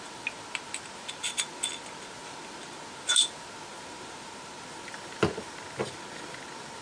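Small machined aluminium, steel and brass model steam engine parts being handled and fitted together by hand: a run of light metallic ticks, then one sharp click just before three and a half seconds in. A duller knock follows a couple of seconds later with a lighter one after it, over a faint steady hum.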